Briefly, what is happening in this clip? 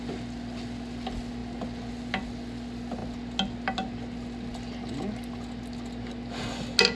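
An emptied tomato sauce can knocked again and again against a stainless steel skillet to shake out the last of the sauce.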